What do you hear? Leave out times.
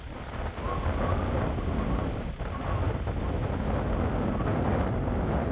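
Strong gusting wind buffeting the microphone as a heavy, wavering low rumble, with surf breaking on the rocky shore beneath it.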